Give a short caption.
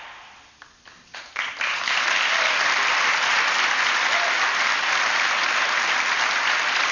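Audience applause.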